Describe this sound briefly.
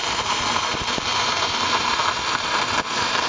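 Wire-feed (MIG) welding arc crackling and sizzling steadily as a bead is run along a fillet joint on thick steel plate, as one pass of a multi-layer weld.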